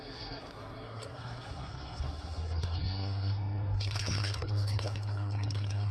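Water trickling and sloshing at the river's surface, then a steady low hum that sets in about two seconds in, with short bird chirps over it in the second half.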